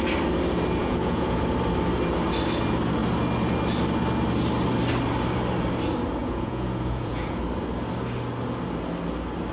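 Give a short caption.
A steady low mechanical hum with a few held tones that shift now and then, and scattered faint clicks.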